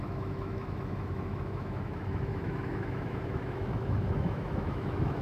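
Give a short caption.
An engine idling steadily, with a low hum and a faint held tone.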